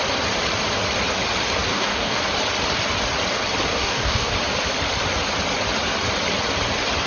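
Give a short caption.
Small waterfall spilling over stone ledges into a pool: a steady, continuous rush of water.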